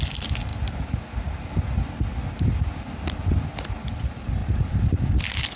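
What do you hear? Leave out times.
Plastic candy wrappers crinkling as they are handled, in three short bursts, over low thumps of hands moving the packets.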